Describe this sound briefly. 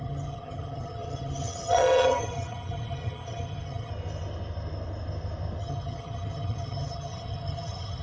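WDP4D diesel-electric locomotive approaching with a steady low engine drone.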